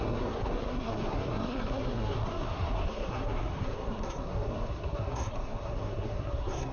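Motorcycle riding along, its engine and road noise running steadily, with three brief high hisses in the second half.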